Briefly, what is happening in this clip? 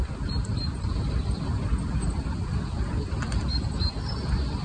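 Outdoor garden ambience.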